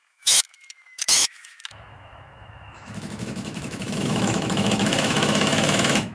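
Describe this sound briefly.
Cordless drill driving screws into the wooden shed door.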